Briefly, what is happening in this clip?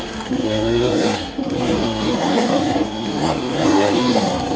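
KTM 85 SX two-stroke engine revving hard and unevenly as the dirt bike is ridden off-road, the pitch rising and falling over and over as the throttle is worked on and off.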